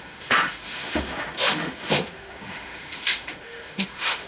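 Several irregular short knocks and clicks, about seven in under five seconds, the loudest about half a second in, over a faint steady hum.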